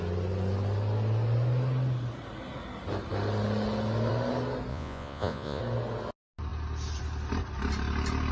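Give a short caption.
Mercedes-Benz 1620 truck's diesel engine through a straight-through exhaust, pulling away and working up through the gears: the pitch climbs in each gear and drops back at each shift.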